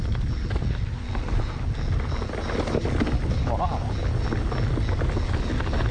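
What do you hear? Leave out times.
Wind rumbling on an action camera's microphone as a mountain bike descends rocky dirt singletrack, with the crunch of tyres on stones and short rattles and clicks from the bike.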